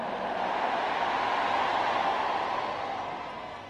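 Large congregation cheering and applauding together. The mass of voices and clapping swells for about two seconds, then fades away.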